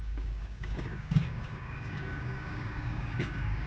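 Steady low rumble inside a GWR Class 800 bi-mode train, from its underfloor diesel engines, heard from the vestibule. There is a sharp knock about one and a half seconds in, and a steady high tone begins about two seconds in.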